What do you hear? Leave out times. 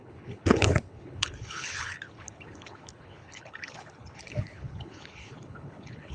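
Shallow seawater sloshing and trickling close to the microphone, in uneven splashy patches.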